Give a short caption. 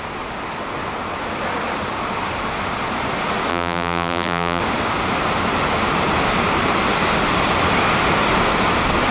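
Steady rushing roar of a Boeing 929 jetfoil's gas turbines and waterjets as it runs foilborne at speed, with a thin high whine above it.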